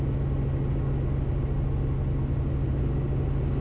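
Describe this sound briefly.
Helicopter in flight heard from inside the cabin: a loud, steady drone of engine and rotors with a strong low hum.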